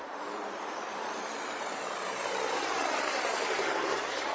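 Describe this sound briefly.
Rushing wind and road noise from riding a bike.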